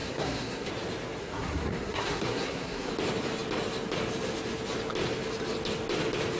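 Chalk writing on a blackboard: faint, irregular taps and short scrapes as words are written.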